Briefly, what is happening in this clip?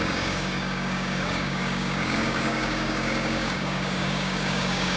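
Backhoe engine idling steadily.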